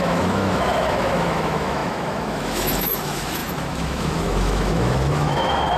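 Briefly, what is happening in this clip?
A Ford 1.0 EcoBoost turbocharged three-cylinder engine, fitted with an aftermarket induction kit, pulling away and revving in an underground car park. Its note rises and falls several times and echoes off the concrete.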